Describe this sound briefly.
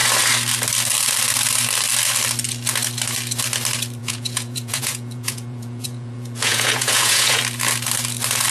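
Plastic bag crinkling and small craft rocks rattling and scattering onto a tray as they are poured and pressed onto a candle. The sound comes in several bursts with short pauses between.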